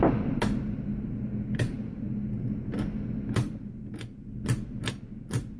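Baldwin Estate 6320 mortise lock mechanism being worked by hand, giving a series of sharp metal clicks, about eight, irregularly spaced and coming faster toward the end. The freshly reassembled lock is being tested and operates properly.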